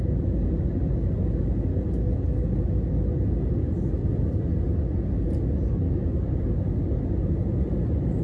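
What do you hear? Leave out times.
Jet airliner cabin noise on descent: a steady, loud low rumble of the turbofan engines and airflow, with a faint steady whine above it.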